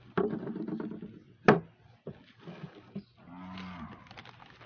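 A cow mooing twice: a longer moo near the start and a shorter one about three and a half seconds in. A sharp knock about one and a half seconds in comes from the metal chainsaw guide bar being set down on the wooden table.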